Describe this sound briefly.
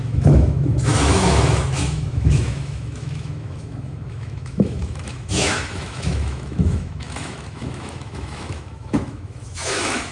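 Plastic bags rustling and crinkling in repeated short bursts, with occasional knocks and thumps from cardboard boxes being handled.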